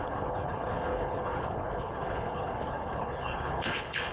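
A compound bow shot: a single loud, sharp snap of the string and limbs about 3.6 s in, followed a third of a second later by a second, quieter crack that dies away. Insects chirp and buzz steadily in the background.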